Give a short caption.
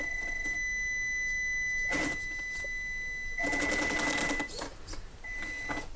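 Traxxas TRX-4M micro crawler's small brushed 180 motor and drivetrain running at crawling throttle, with a steady high whine.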